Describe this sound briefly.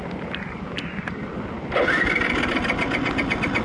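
Bajaj Pulsar motorcycle's electric starter cranking the engine.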